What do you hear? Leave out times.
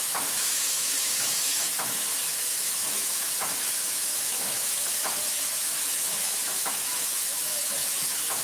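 Er-class 0-10-0 steam locomotive: a steady hum.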